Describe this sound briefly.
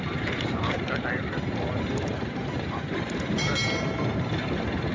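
Heavy wind buffeting on the microphone over the steady rumble of a motorcycle and its tyres riding along a road.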